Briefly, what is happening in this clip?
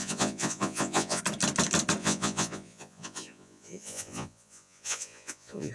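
Long wooden cooking chopsticks beating raw eggs in a plastic measuring cup: fast, steady clicking against the cup's sides.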